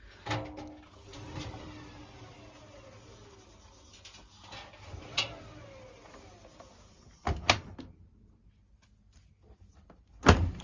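Front-loading washing machine drum spun by hand, whirring as it coasts and slowing down, its pitch falling over several seconds. A few knocks and clicks follow near the end.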